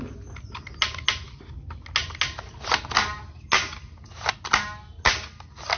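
Plastic toy gun's mechanism clicking, about a dozen sharp snaps at irregular spacing, several with a short ring after them.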